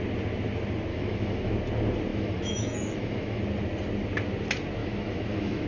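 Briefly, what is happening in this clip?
Scattered small metal and plastic clicks, taps and a brief rattle from hands and a tool working on a car door's latch and key-lock mechanism, over a steady workshop hum.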